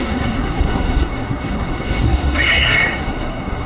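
A single short, high meow-like call that slides down in pitch, about two and a half seconds in.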